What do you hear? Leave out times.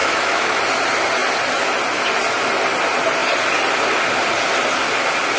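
Steady forest ambience: an even drone of insects with a few faint, brief bird calls.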